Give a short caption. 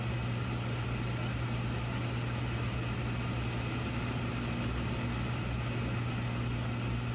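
Steady drone of an aircraft in flight heard from inside the cabin: engine hum with a strong low tone over an even rush of air noise, unchanging throughout.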